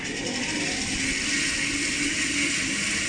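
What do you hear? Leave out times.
A.E.W. MK.7 bandsaw's 415 V three-phase electric motor switched on, running with no blade fitted.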